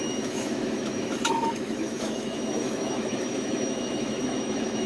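Fire truck engine running steadily, heard inside the cab. About one and a half seconds in there is one sharp click with a short beep.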